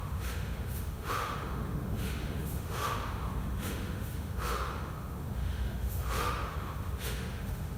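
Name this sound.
breathing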